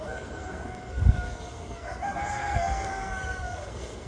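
Rooster crowing, one long drawn-out call that drops in pitch at the very end. A low thump about a second in is the loudest sound.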